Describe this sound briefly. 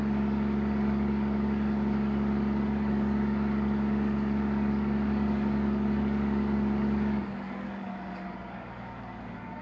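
John Deere 7230R tractor's six-cylinder diesel engine running steadily under load, a constant drone heard inside the cab.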